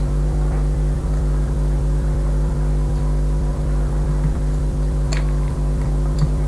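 A steady low electrical hum from the mains, with its overtones, fills the sound, and a few faint clicks come through it.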